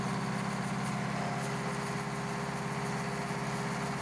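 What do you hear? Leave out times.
Yanmar TF300 single-cylinder diesel engine running steadily under load, driving a YMM20 rice milling machine and its grain elevator: a continuous, even machine din.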